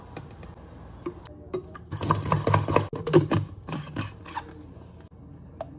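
Light clicks of a spoon and utensils on plastic containers. About two seconds in, a drink is shaken hard in a capped plastic shaker bottle for about a second and a half, a quick sloshing rattle. A few sharp knocks follow as the bottle is handled and set down.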